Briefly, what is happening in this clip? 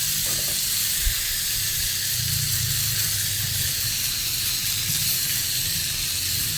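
A stiff brush scrubbing degreaser foam on wet concrete in quick, even strokes.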